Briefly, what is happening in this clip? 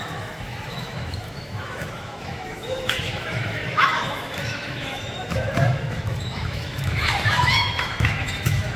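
Basketball being dribbled on a hardwood gym floor, repeated thuds echoing in the hall, with players and spectators calling out over it.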